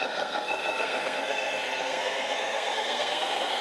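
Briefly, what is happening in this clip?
Simulated diesel engine sound from a 1/14-scale RC wheel loader's sound module, running with the revs rising and falling several times as it works.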